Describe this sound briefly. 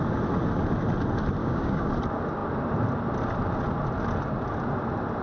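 2003 Porsche Boxster S flat-six engine accelerating, heard from inside the cabin. Its pitch climbs through the gears.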